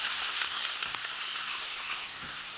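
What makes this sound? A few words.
frying chicken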